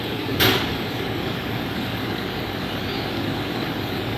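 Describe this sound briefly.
Automatic offset-plate washing machine running, its motor and rollers making a steady hum.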